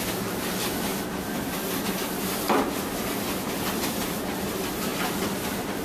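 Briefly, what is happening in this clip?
Sponge mop rubbing and swishing over a wet ceramic tile floor in repeated strokes.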